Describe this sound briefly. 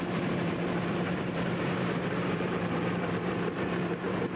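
Caterpillar crawler dozer and wheel tractor-scrapers at work: big diesel engines running under load with the clank of steel tracks.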